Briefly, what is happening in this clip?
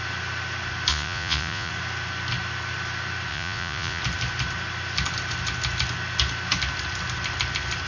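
Typing on a computer keyboard.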